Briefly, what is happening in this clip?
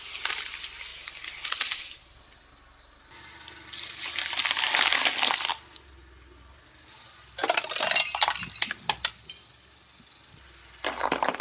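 A car tyre rolling slowly over objects on concrete and crushing them one after another: a floral-foam block stuck with cotton swabs, sugar cubes and small plastic toys.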